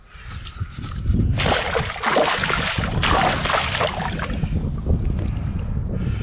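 A rainbow trout thrashing in a landing net in shallow water, splashing hard for two or three seconds starting about one and a half seconds in, then settling. Wind rumbles on the microphone throughout.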